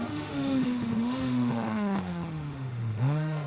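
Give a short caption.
Classic Ford Escort rally car's engine at hard throttle: revs held high.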